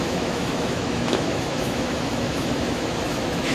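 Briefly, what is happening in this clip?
Soft chewing and mouth sounds of someone eating, a few short crunchy bits between stretches of steady room hum.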